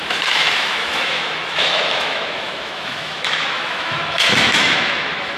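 Ice hockey play in an arena: about four sharp thuds and knocks of puck, sticks and players against the boards, each trailing off in a hiss of skates on ice and echo, the loudest near the end.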